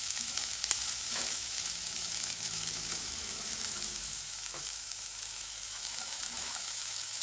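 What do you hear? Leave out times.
Sliced onion, bell pepper and chilies sizzling in hot oil in a ceramic-coated wok as they are stir-fried, with a spatula scraping and clicking against the pan.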